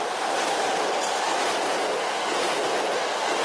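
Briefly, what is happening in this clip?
JR East E353 series electric limited express passing through a station at speed: loud, steady running noise of steel wheels on the rails.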